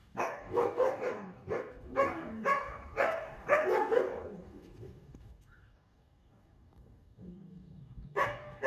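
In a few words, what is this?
dog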